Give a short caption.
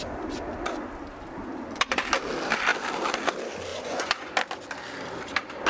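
Skateboard wheels rolling on concrete.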